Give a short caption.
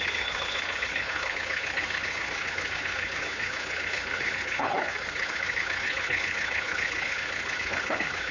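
Sawmill machinery running steadily with an even, engine-like drone.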